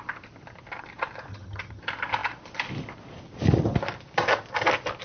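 Foil-lined paper wrapper of a block of cream cheese being peeled off and crinkled, a run of light clicks and rustles, with one louder thump a little under three and a half seconds in.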